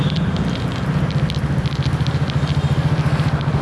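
A motor vehicle's engine running steadily: a low hum with an even, rapid pulse.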